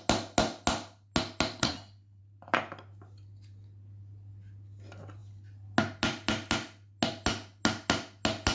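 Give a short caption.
Small hammer tapping a thin metal pin into a 3D-printed plastic toy.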